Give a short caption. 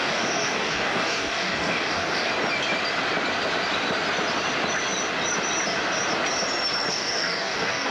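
A long merry-go-round coal train of hopper wagons, hauled by a Class 56 diesel, rolling past close by at speed: a loud, continuous rumble and clatter of wheels over rail joints.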